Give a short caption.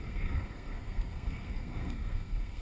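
Steady wind noise on the microphone and ocean water washing around a kayak at sea.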